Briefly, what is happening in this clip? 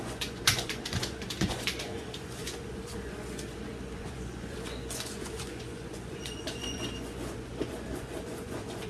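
Dry paintbrush scratching and dabbing against a rough, textured acrylic canvas.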